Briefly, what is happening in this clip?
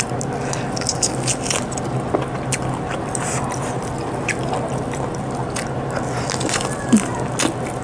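Close-up eating sounds: a person biting and chewing chicken eaten by hand, with many short, scattered mouth and lip clicks.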